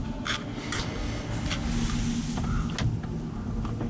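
A few soft clicks of the Porsche Cayenne S's cabin switches being pressed and handled, the sharpest about three seconds in, over a faint low steady hum in the quiet cabin.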